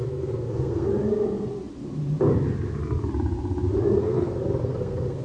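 Two long, wavering cries with a falling-and-rising pitch over a steady low rumble. The second starts suddenly about two and a half seconds in and is the louder.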